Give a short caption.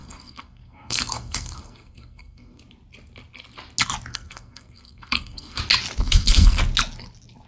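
Close-miked eating sounds from licking sauce and biting a sauce-covered barbecue chicken leg: wet, sticky mouth smacks and clicks in irregular bursts.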